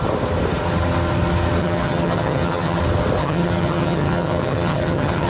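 Motorboat engine running steadily at speed, with the rush of water and wind over the boat.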